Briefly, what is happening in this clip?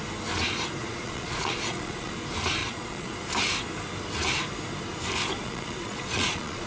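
Kitchen knife slicing raw fish on a wooden cutting board.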